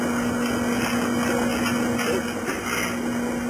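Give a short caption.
Thompson Scale TSC-350 checkweigher running on its conveyor.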